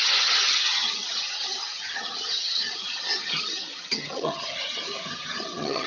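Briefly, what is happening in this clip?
Wet ground masala paste sizzling loudly in hot oil in a steel kadhai.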